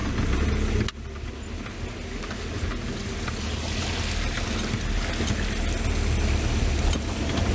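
Vehicle engine and road noise heard from inside the cab while driving: a steady low rumble with a rushing noise over it, dropping suddenly just under a second in and building again after.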